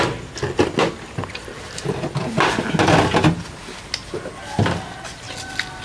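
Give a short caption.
Fresh pineapples being cut with knives and bitten into.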